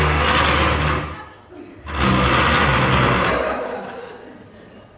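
A small electric motor buzzing in two bursts: one of about two seconds, then after a short break a second that fades out by about three and a half seconds in.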